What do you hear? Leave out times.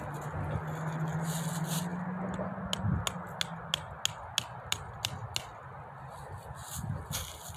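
Traffic noise from a highway overpass.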